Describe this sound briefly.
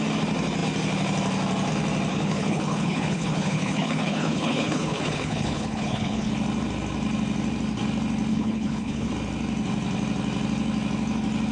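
Harley-Davidson Road Glide's big-bore 131 cubic inch V-twin running steadily just after a cold start, loud through a Road Rage III exhaust.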